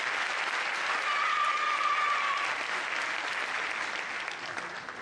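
Audience applauding after a stage performance. A single held high note sounds above the clapping about one and a half seconds in, and the applause dies away near the end.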